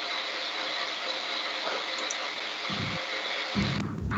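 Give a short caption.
Open-microphone room noise on a video call: a steady faint hiss with a light hum.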